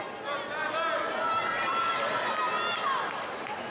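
Many overlapping voices of a crowd in a large arena, talking and calling out, with one longer held call in the middle and a few sharp claps or knocks near the end.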